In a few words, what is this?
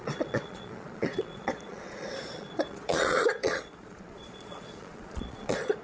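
cough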